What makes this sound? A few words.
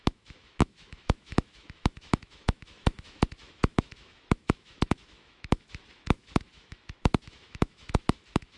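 fireworks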